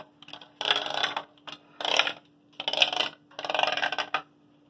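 A small marble rolling in short runs across the studs of a Lego base plate and clattering against the plastic brick walls as the maze is tilted: four rattling bursts, each about half a second long and about a second apart.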